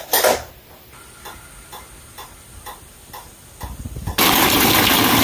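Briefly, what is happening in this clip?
Cooking sounds at an electric stove.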